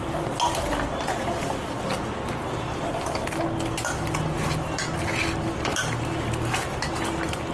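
A bare hand kneading and squishing wet, masala-coated crane meat pieces in a stainless steel bowl. Irregular clicks and knocks come as the pieces and hand hit the steel bowl, over a faint steady hum.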